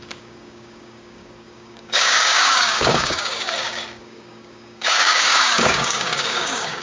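Cordless power screwdriver running twice, about two seconds each with a short pause between, backing small screws out of a camcorder's metal tape mechanism.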